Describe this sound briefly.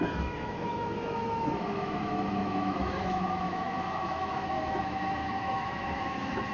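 Odakyu 3000 series EMU running, heard from inside the car: the whine of its fully enclosed MB-5123 traction motors and Mitsubishi IGBT drive falls slowly in pitch as the train loses speed, over a steady running rumble.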